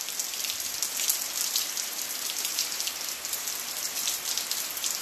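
Steady rain falling, many separate drop hits heard over an even hiss.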